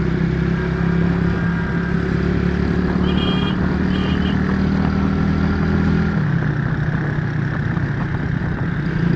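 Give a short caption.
Small motorcycle's engine running steadily under way, heard from the pillion seat over wind and road noise.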